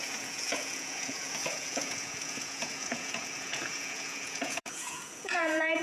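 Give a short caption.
Grated coconut with shallots, garlic and curry leaves frying in oil in a pan: a steady sizzle with light scrapes of a spatula stirring.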